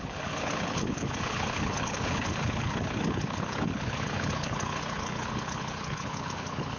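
Volkswagen New Beetle's 1.9-litre diesel engine running steadily at low speed while the car tows a heavy flatbed gooseneck trailer.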